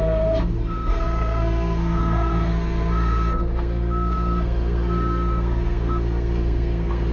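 New Holland 328 skid steer's engine running steadily, with its backup alarm beeping about once a second, six times, from about a second in, as the machine reverses.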